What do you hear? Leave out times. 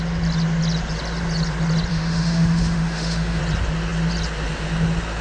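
A steady low motor hum, most likely the bass boat's bow-mounted electric trolling motor, over a low wind rumble on the microphone.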